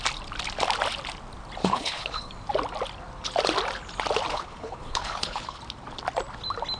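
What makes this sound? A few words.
splash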